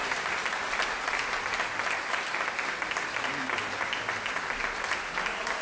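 Audience applauding: steady, dense clapping with no break.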